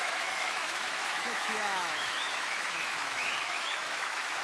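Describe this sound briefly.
A large theatre audience applauding steadily, with a few cheers and whistles rising above the clapping.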